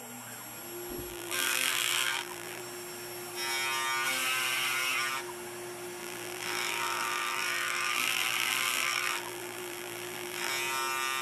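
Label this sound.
CNC router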